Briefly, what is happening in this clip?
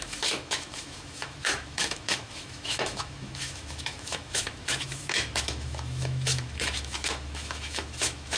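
A tarot deck being riffle-shuffled.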